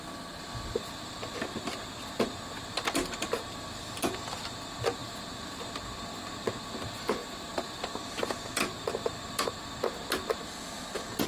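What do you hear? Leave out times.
Irregular sharp clicks and taps of hard plastic as control knobs are pushed onto the shafts of a Telefunken CR100 radio cassette recorder.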